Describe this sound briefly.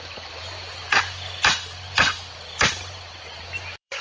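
Sharp blows of a hand tool on a wooden pole: a few strikes.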